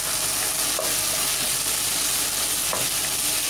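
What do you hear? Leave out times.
Sliced onions and chopped tomato sizzling steadily in oil in a nonstick wok as a wooden spatula stirs them.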